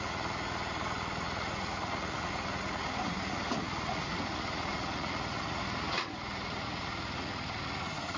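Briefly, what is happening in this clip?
Small diesel engine of a hydraulic brick press running steadily and driving its hydraulic pump.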